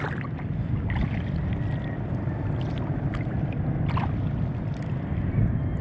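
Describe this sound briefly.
Small boat moving over open water: a steady rush of water against the hull with wind buffeting the microphone, broken by a few brief splashes.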